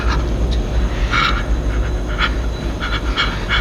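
A person breathing in several short, irregular, breathy gasps, quiet and close, the strongest about one and a half seconds in, like stifled sobbing.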